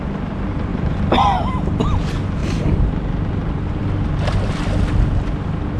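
Wind buffeting the microphone on an open boat, a steady low rumble, with a faint steady hum joining about a second in. A brief high cry sounds about one and a half seconds in.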